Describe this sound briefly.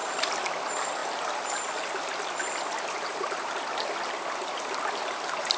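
Small shallow stream running over stones, a steady rush of water.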